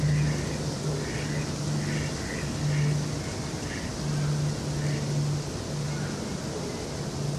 Boisbriand, QC, Canada - Centre Nature Boisbriand
The "Centre de la nature de Boisbriand" is a small park along the Milles-Iles river where you can relax in nature watching and listening to birds, squirrels.
In this recording you can ear some ducks, gulls, Canada goose, and a Cooper Hawk couple sorry for the plane at the end :)
Enjoy !
Recorder: Zoom H2N with a homemade stereo microphone.